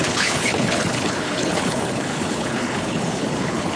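Steady rushing noise of a pontoon boat under way, wind and water going past, with a few brief knocks in the first second.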